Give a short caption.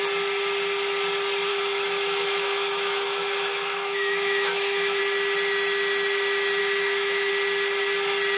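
AL960B metal lathe running steadily with a high-pitched whine while the cutting tool faces a recess into a spinning aluminium flywheel blank, throwing off chips; the tone shifts slightly a few times as the cut goes on.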